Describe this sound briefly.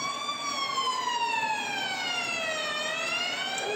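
Emergency vehicle siren sounding a slow wail.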